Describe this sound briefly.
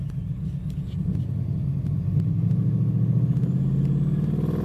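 Supercharged 1995 Chevrolet Impala SS's 5.7-litre V8 heard from inside the cabin while driving. It starts at a steady low drone.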